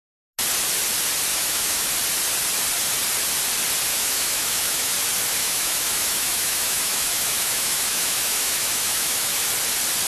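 Loud, steady TV static hiss, brightest in the treble, switching on abruptly about half a second in and cutting off just as abruptly near the end.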